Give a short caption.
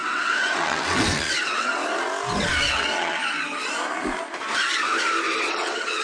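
Car tyres squealing in long, wavering screeches as cars spin donuts, with short bursts of engine revving underneath.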